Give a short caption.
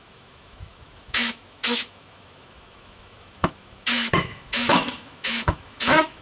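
HobbyKing hobby pulsejet starting up. It gives a couple of single pops.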